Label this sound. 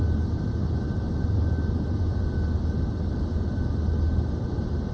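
bird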